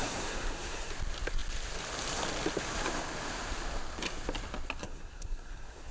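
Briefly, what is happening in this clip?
Wind buffeting the microphone in a steady low rumble, with surf noise beneath. Ice bags and bottles are handled in a plastic cooler box, giving a few sharp knocks and clicks.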